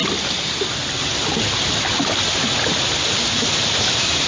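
Small wooden canal boat drifting on the water: a faint, steady wash of water moving and lapping around the hull. A couple of brief, sharp noises come right at the start.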